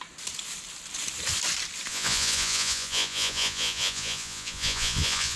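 Wooden-framed bow saw cutting a small tree near its base, in a run of rasping strokes that grow louder after about two seconds.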